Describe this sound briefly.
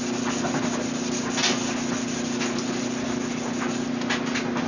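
Hand wet-sanding of cured gelcoat on a fiberglass sailboat daggerboard, wet sandpaper on a block: a steady rubbing scrape with a few louder strokes, over a steady low hum.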